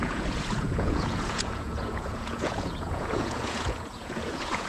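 Water splashing and lapping around a kayak, with wind buffeting the microphone and one sharp click about one and a half seconds in.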